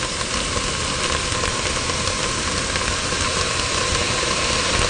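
Chopped onions, celery and shredded carrots sautéing in hot oil in a pot, a steady frying sizzle with a few faint crackles.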